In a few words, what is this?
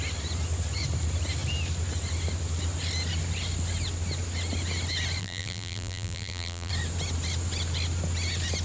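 birds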